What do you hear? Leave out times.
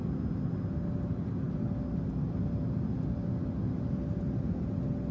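Cabin noise inside an Embraer E175 airliner in flight: the steady rush of its GE CF34 turbofan engines and the airflow, with a low hum running through it.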